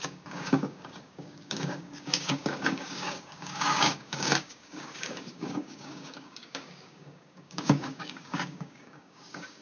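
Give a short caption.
Black+Decker cordless drill boring through the wooden top of a hollow archtop guitar body.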